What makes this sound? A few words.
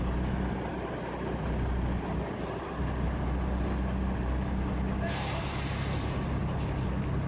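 truck engine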